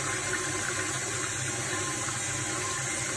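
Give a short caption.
KitchenAid stand mixer whipping cream with its wire whisk.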